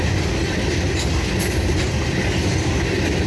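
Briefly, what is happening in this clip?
A freight train of loaded open-top rock hopper cars rolling past close by: a steady loud rumble with the clickety-clack of wheels over rail joints, and brief high wheel squeals now and then.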